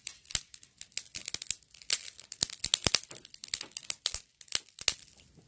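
Salt sprinkled over a charcoal grill, the grains crackling and popping sharply on the hot coals in quick irregular pops that die away about four and a half seconds in.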